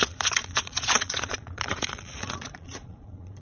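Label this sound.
foil wrapper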